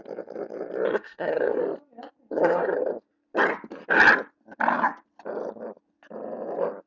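Blue pit bull puppy growling in a string of short bursts while play-fighting with a hand, the loudest and sharpest burst about four seconds in.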